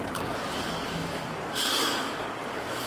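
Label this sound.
breathing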